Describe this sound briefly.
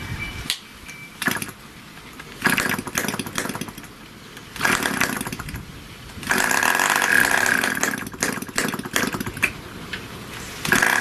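Small model aircraft engine being hand-started by flicking its propeller.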